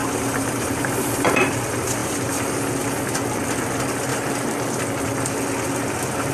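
Tomato sauce with meatballs simmering in a cast iron skillet, a steady low sizzle. About a second in, a sharp double knock as the wooden spatula is lifted out against the pan.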